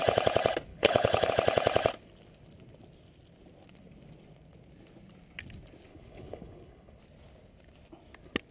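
Airsoft electric gun firing on full auto in two rapid bursts close to the microphone: a short burst, a brief pause, then a slightly longer burst. A few faint clicks follow.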